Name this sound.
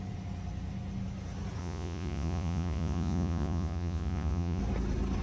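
car engine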